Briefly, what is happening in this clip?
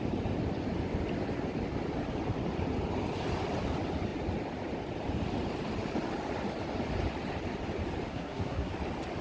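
Waves breaking and washing up a sand beach in a steady surf wash, with wind on the microphone.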